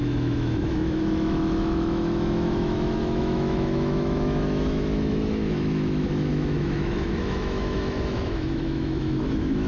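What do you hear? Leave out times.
Aprilia RSV4 Factory's V4 engine under way, revs climbing and falling repeatedly, with sudden drops in pitch at the gear changes.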